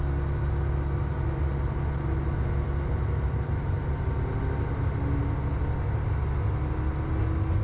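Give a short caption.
Diesel railcar running under power as it gathers speed: a steady low engine drone.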